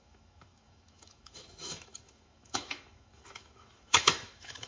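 A box cutter scraping through the seal on a paperboard retail box, with light clicks and rustles as it is handled. Near the end there is a sharp double snap as the box's top flap is pried open.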